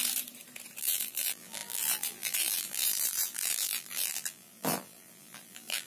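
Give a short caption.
A knife blade scraping and carving at the centre hole of a fibreglass-reinforced abrasive cutting disc, in a run of irregular rasping strokes that widen the hole to fit a bolt.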